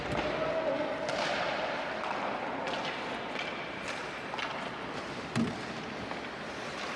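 Ice hockey play in an indoor rink: steady arena noise with skates and sticks on the ice, scattered sharp clacks, and one louder sudden knock about five and a half seconds in.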